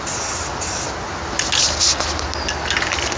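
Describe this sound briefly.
Aerosol spray-paint can hissing in short bursts, several times, with scattered sharp clicks.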